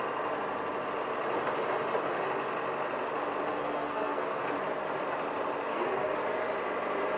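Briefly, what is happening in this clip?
John Deere 410 backhoe loader's engine running steadily while the backhoe digs, heard from the operator's seat in the cab.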